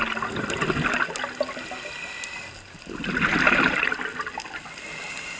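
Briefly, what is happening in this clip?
Scuba diver breathing through a regulator underwater, picked up through the GoPro housing.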